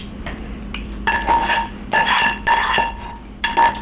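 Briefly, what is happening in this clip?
A utensil scraping and knocking against a pan as sauced chicken and cashews are scraped out onto a plate.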